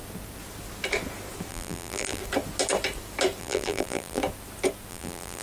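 About a dozen sharp, irregular metal clicks over a few seconds as a hand tool works the oil drain plug on an air compressor's crankcase, loosening it to let excess oil back out.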